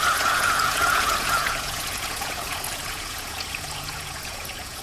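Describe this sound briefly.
Rushing river water, a steady hiss.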